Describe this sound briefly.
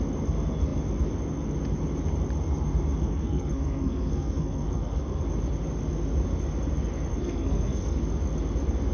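Distant diesel freight locomotive running as a low steady rumble.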